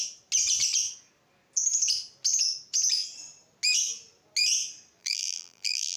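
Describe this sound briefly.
Lovebird calling.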